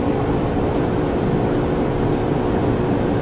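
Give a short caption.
A steady machine hum, like equipment cooling fans or air handling, with several steady tones in it.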